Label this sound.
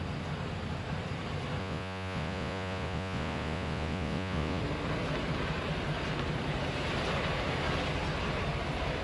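truck engine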